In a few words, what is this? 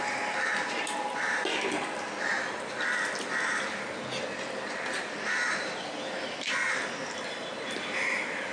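crow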